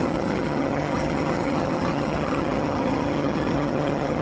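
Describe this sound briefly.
Train moving through a station, with a steady rumble and hum.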